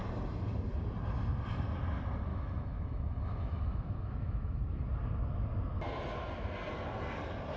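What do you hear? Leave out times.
Jet airliners taking off one after another: loud, steady engine noise with gliding whine tones as each aircraft passes.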